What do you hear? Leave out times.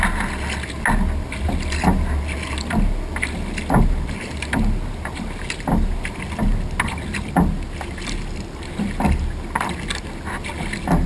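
Kayak paddle strokes dipping and splashing in calm lake water.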